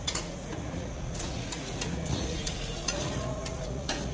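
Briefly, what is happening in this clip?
Flat steel spatulas scraping and chopping ice cream base with blueberry sauce on a stainless steel cold plate for rolled ice cream.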